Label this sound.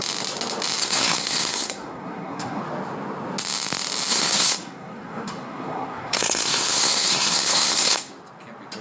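welding arc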